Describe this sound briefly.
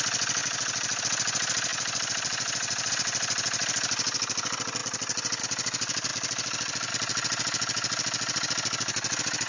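KTM 690 SM supermoto's single-cylinder four-stroke engine idling steadily.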